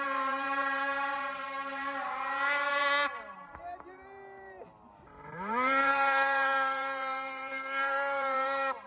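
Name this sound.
snowmobile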